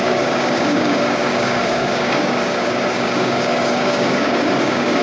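Philips DP70 70mm cinema projector running: a steady mechanical whirr with a constant electrical hum.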